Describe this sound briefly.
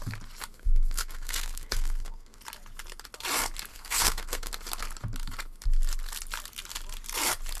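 Plastic wrapper of a football trading-card pack being torn open and crinkled in the hands, in irregular crackling bursts.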